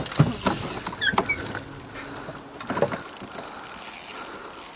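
Spinning reel and tackle working while a big black bass is played on light line: irregular clicks and knocks of the reel, with a few short high squeaks about a second in.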